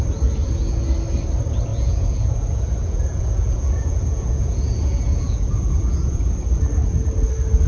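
A steady, high-pitched chorus of crickets singing, over a low rumble of wind.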